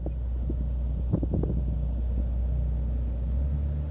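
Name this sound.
truck engine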